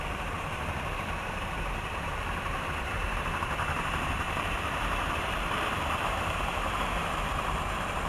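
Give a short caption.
Battery-powered toy trains running on plastic track.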